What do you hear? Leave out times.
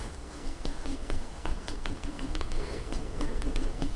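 A pen drawing on paper: many short, quick scratching strokes as the tip is worked back and forth over the sheet, with brief pauses now and then.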